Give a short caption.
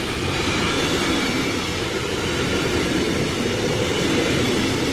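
A long container freight train hauled by an electric locomotive passing close by.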